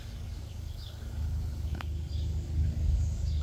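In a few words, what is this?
wind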